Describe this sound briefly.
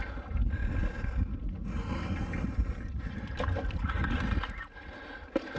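Boat engine running with a steady drone, and wind buffeting the microphone in uneven gusts.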